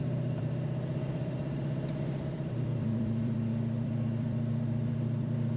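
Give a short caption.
Superbird's 543-cubic-inch V8 heard from inside the cabin while driving.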